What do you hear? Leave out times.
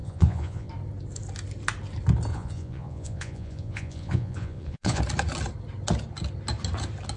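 Soft clicks and taps as strawberries are hulled by hand and dropped into a bowl.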